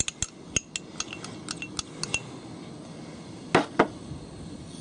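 A metal spoon tapping and scraping spice out of a small ceramic ramekin over a stainless steel saucepan: a quick run of light clinks for the first two and a half seconds, then two louder knocks close together a little before four seconds in.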